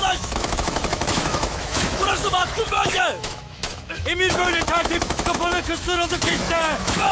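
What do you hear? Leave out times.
Rapid automatic gunfire, continuous and dense throughout.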